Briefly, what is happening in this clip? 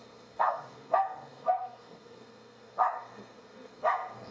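Steady buzzing of a honey bee swarm.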